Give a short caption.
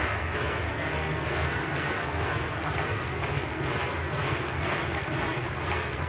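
Thick potato curry boiling in a large aluminium pot: fast, crackly bubbling over a steady low rumble.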